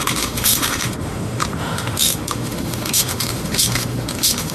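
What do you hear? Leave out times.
Hand ratchet wrench clicking in short runs as it is swung back and forth, backing a stuck nut off a loose exhaust manifold stud held by two nuts jammed together.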